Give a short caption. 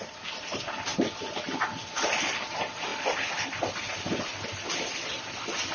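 Twin-shaft shredder crushing medical-waste plastics.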